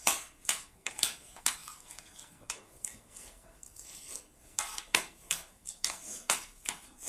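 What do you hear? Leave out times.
Metal spoons and forks clinking and scraping on ceramic plates.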